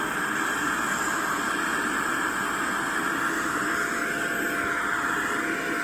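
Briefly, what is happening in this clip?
Roedix R7 cordless air duster's small fan motor running as an inflator, blowing air through its tip into an inflatable's valve: a steady whine over rushing air.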